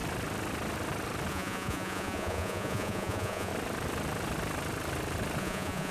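Steady helicopter noise, the rotor and engine heard from aboard the aircraft doing the filming.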